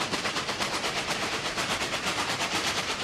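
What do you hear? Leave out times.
NSW 38 class steam locomotives working hard: a fast, even stream of exhaust beats mixed with wheel and rail noise.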